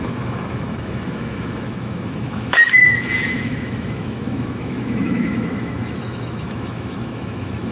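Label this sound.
baseball bat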